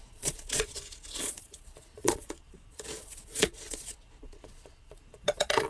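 Dry onion skin being torn and peeled off by hand, with a knife knocking on a plastic chopping board: a string of irregular crackling rips and knocks, several in quick succession near the end.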